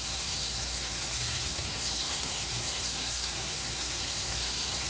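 Ground beef and beef meatballs sizzling steadily in hot oil in a wok.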